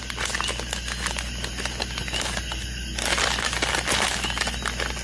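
Plastic M&M's candy bag crinkling, with the candies inside rattling as the bag is shaken, then rustling again about three and a half seconds in as a hand digs inside and pulls out a candy.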